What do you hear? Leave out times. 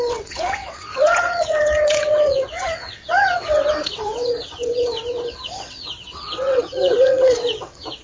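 Chickens clucking.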